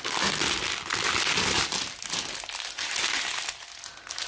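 Crinkling of thin plastic as a strip of small sealed bags of diamond painting drills is handled and unfolded. It is loudest in the first two seconds, then softer rustling.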